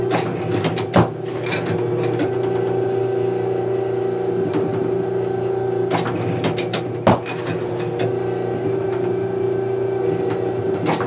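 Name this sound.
trap machine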